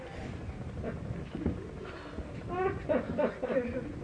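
Soft thumps and shuffling on turf as a man collapses flat from a push-up, then wordless voices, short bursts of laughter, from about three seconds in.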